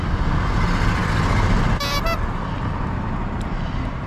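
Steady road traffic rumble, with one brief car-horn toot about two seconds in.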